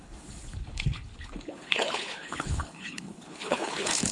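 River water splashing and sloshing, with scattered light knocks and clicks. The louder noisy splashes come about two seconds in and again near the end.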